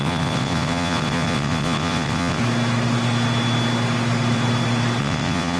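Steady hum of a stopped light rail car's ventilation and electrical equipment heard from inside the car, a low drone with a faint high whine over it.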